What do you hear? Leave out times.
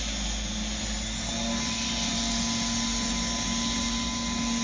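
Flexible-shaft rotary tool running steadily, a small sanding drum grinding down the repair patch on an antique revolver's grip panel.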